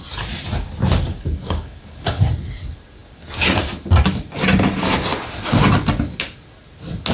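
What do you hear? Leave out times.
Palisade interlocking waterproof wall tiles being handled and pushed into place on the wall by hand.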